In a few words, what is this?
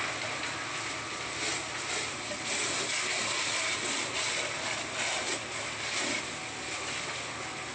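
fire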